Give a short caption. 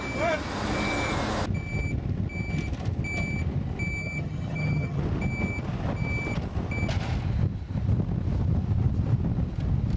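Diesel engine of a multi-axle Terex-Demag all-terrain mobile crane running as it drives and manoeuvres, its revs falling and rising. In the latter part a reversing alarm beeps steadily over the engine.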